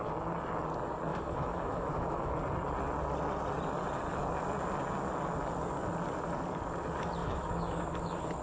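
Steady rush of wind on the microphone and tyre noise from an e-bike rolling along a concrete path.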